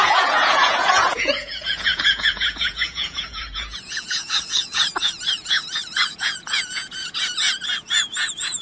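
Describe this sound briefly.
Laughter, high and wavering.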